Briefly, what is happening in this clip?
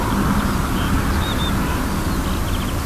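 Steady low hum and rumble from a Nordex N90 wind turbine running.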